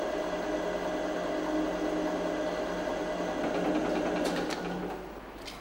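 Hydraulic compression testing machine running under load with a steady hum, which drops off about five seconds in, followed by a few sharp clicks near the end.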